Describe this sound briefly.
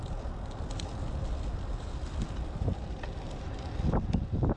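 Heavy wind buffeting an action camera's microphone on a fast road-bike descent.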